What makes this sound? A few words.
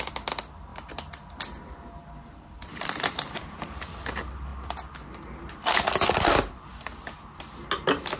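plastic packaging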